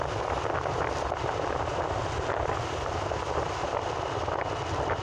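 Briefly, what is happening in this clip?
Steady rushing noise of a car driving along a highway, heard from inside the cabin: tyre and wind noise at an even level, with no distinct events.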